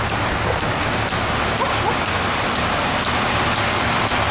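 A dog giving a couple of short, faint whines over a steady low hum, with a scattering of light clicks.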